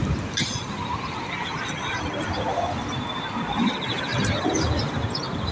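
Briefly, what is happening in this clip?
Street traffic going by, with wind buffeting the phone's microphone while walking.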